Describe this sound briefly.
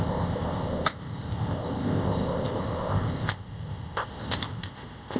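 A few faint, sharp clicks over a low steady hiss: bonsai wire and hand tools being handled while wiring a boxwood.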